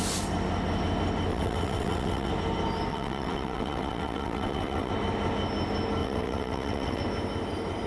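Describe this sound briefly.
Class 66 diesel-electric locomotive's two-stroke EMD V12 engine running close by with a deep, steady throb.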